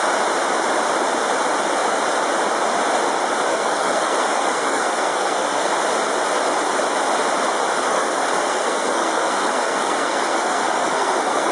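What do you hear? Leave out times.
Carbon River, a silty glacial meltwater river in spate, rushing over a stony bed through whitewater rapids. It makes a loud, steady rush of water with no let-up.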